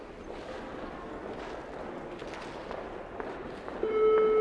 Moscow, Underground station Ploshad Revolyutsii - People and Trains Traffic
Underground, People, Train